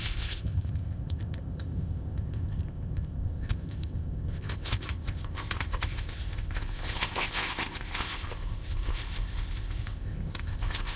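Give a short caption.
Steady low car rumble heard inside the cabin.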